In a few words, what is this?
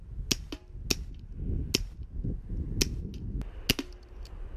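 BB gun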